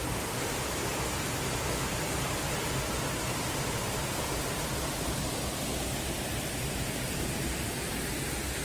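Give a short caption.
Small waterfall spilling in several thin streams over a rock ledge into a shallow pool: a steady rush of falling and splashing water.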